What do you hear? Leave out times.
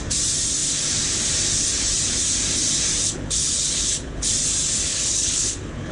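Compressed-air paint spray gun hissing as it sprays paint onto a car. It goes in short on-and-off bursts.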